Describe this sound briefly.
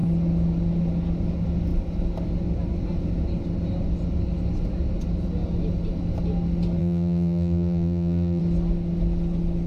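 Boeing 737-900 cabin noise while taxiing: a steady rumble of the CFM56-7B engines at low thrust and the wheels on the taxiway.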